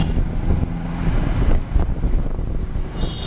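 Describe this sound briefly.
Motorcycle riding through city traffic: the bike's engine runs under a steady low rumble of wind and road noise.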